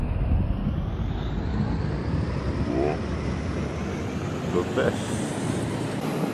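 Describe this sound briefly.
Honda ADV 160 scooter's single-cylinder engine running at low speed in slow traffic, heard as a steady low rumble with road noise.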